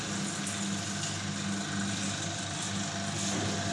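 Electric sugarcane juice machine running with a steady motor hum while cane stalks pass through its crushing rollers.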